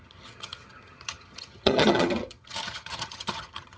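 Plastic zip-top bag crinkling as it is handled and filled with marinade, with one loud, short knock about two seconds in.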